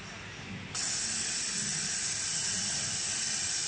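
JACK elastic-attaching overlock machine starting about half a second in and sewing at high speed with a steady high-pitched whine.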